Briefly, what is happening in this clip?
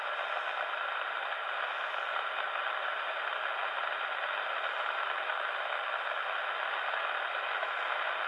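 Boeing 747-400's four jet engines on final approach, a steady whine and rush that grows slowly louder as the jet nears.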